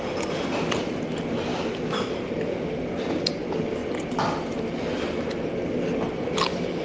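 A person eating close to the microphone: chewing, with a few short crunchy bites, one of them into a green chili pepper near the end, over a steady background hum.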